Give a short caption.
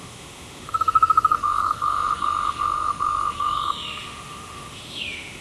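Animal calls in a nature soundscape. A steady high call runs throughout.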